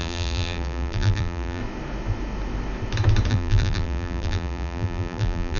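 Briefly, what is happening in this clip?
Computer keyboard keys clicking in short, scattered clusters of keystrokes, over a low steady hum.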